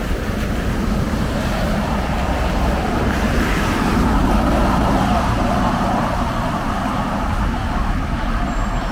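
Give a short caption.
City road traffic on a wet street, heard from a bicycle.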